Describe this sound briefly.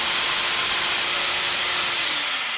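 Food processor motor starting up and running loud and steady with an even hum while canola oil is drizzled through the feed tube to emulsify a soy-milk mayonnaise.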